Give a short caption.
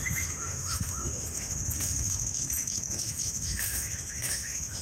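Field insects chirring steadily in a high, fast-pulsing trill.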